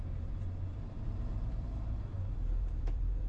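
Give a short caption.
Kenworth T270 rollback tow truck's diesel engine running as the truck is driven forward.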